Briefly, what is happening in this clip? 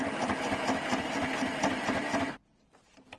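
Kylinton mini electric sewing machine stitching through two layers of denim, its needle running in a fast, even rhythm without stalling.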